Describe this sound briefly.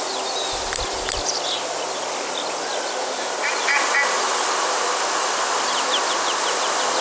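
Outdoor ambience with a steady hiss.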